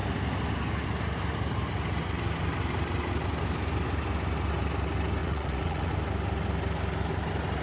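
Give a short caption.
Diesel locomotive engine running with a steady low drone as it hauls a passenger train along the tracks.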